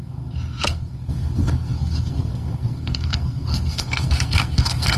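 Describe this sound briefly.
A rotary tool's keyless metal chuck being handled as a sanding drum bit is seated and the chuck collar twisted tight by gloved hands.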